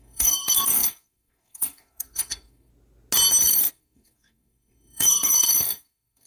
Sound effects > Objects / House appliances
METLImpt-Samsung Galaxy Smartphone, CU Wrench, Drop, On Tile Nicholas Judy TDC
Wrench drops on tile.
wrench, drop, tile, foley, Phone-recording